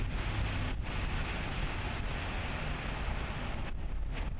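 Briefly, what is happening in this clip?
Steady low rumble of a vehicle's engine and tyre noise heard from inside the cab while driving slowly through a road tunnel.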